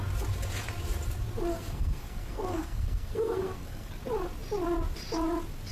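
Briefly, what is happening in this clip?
Domestic cat yowling during mating.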